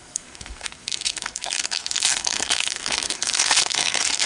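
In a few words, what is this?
card pack wrapper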